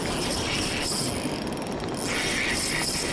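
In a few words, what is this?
fishing reel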